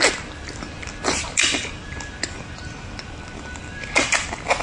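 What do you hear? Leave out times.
Newborn puppy suckling at a milk bottle's rubber teat: faint, irregular wet smacks and clicking sucks, a few coming in quick clusters.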